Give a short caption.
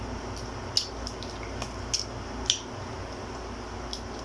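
Balut eggshell being picked off with fingers: about ten small, sharp crackles at irregular intervals.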